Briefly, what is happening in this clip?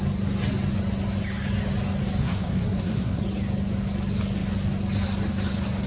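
A steady low hum, like a distant engine, with a few short high-pitched chirps on top.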